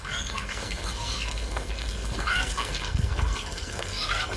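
Chicken drumsticks deep-frying in oil in a cast-iron camp oven, a steady sizzle, with short bird calls scattered over it and a low thump about three seconds in.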